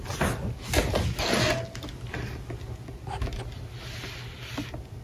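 A single sharp knock as a steam iron is set down on fabric, followed by faint rustling of fabric and paper in the first two seconds, then near silence as the iron presses.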